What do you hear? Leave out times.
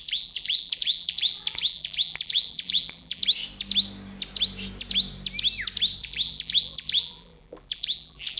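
Bar-winged prinia (ciblek) singing persistently.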